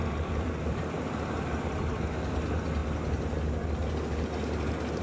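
Large multi-deck river passenger launch's diesel engines running, a steady, loud, low drone.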